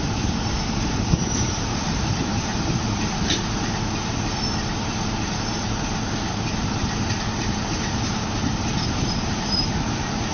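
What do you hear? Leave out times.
Train standing at a station platform with a steady low rumble.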